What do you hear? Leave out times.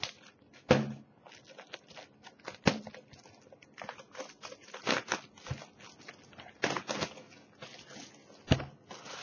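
Plastic wrapping crinkling and tearing, with cardboard rustling, as a Pokémon trading card booster box is unwrapped and opened by hand. The crackling is irregular and continuous, with a few sharper snaps.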